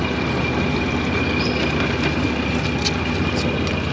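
Steady low mechanical hum with a thin, steady high whine above it, and a few faint ticks about three seconds in.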